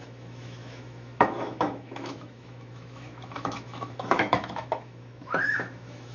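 Plastic containers and plates knocking and clattering in a kitchen sink as they are washed by hand, in a few separate bursts, with a short rising-and-falling squeal near the end.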